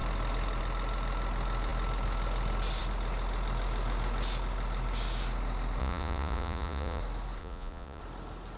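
Coach bus engine idling with a steady low hum, with a few short hisses of air; it gets quieter about seven and a half seconds in.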